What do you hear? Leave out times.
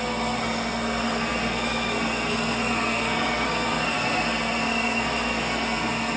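A 2007 Clausing CV1640CNCF CNC turning center running a sample program, giving a steady mechanical whine made of several fixed pitches.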